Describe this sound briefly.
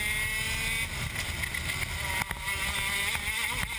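TM K9c 125cc two-stroke shifter kart engine at full race pace, heard onboard: its pitch climbs through each gear and drops back again and again as the driver shifts and brakes for corners.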